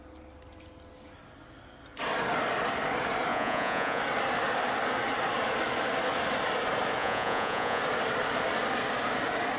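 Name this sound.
gas torch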